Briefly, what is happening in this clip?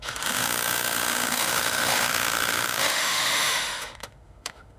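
Makita 12V cordless rotary hammer drilling into masonry.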